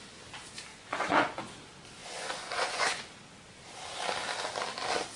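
Rustling of long hair and sweatshirt fabric as hands run through and smooth the hair, in two longer swishes. About one and a half seconds in there is one short sharp knock, the loudest sound.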